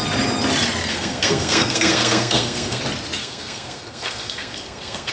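Garage door opener running and moving the sectional door along its tracks, a steady mechanical hum with scattered clicks, which stops about three and a half seconds in.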